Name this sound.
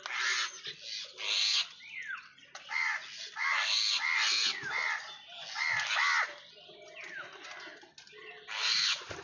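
crow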